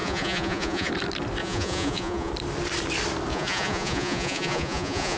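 Crunching of gravel and small clicks and scrapes as firecrackers are set down on a gravel surface, over a steady low hum.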